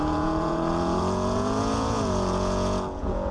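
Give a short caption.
McLaren 650S twin-turbo V8 through an AWE aftermarket exhaust, driven hard: the engine note climbs and drops again over and over as the car works through the gears, with a few short quick revs in between.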